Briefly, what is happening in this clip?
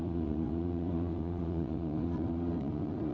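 Boeing 737 jet engines and rushing air droning steadily in the cabin during the climb-out after takeoff: a broad low roar with a steady hum of several tones on top.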